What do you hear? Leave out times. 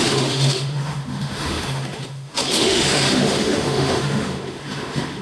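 Toy race cars pushed by hand around a painted tabletop oval track.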